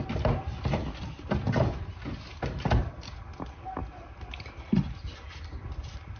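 Dry wooden branches and sticks knocking and scraping against each other and the hearth as firewood is laid on a small wood fire, in irregular knocks about every half second to second.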